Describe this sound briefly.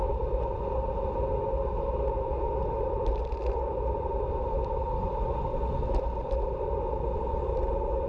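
Steady wind and road rumble picked up by a camera riding on a moving bicycle, with a deep rumble under a constant hum and a few faint clicks.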